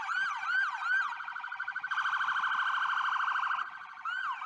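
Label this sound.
police siren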